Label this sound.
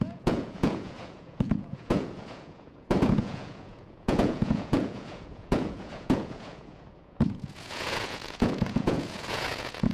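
fireworks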